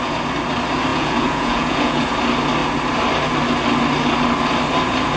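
Food processor motor running steadily, grinding sunflower seeds into sunflower seed butter.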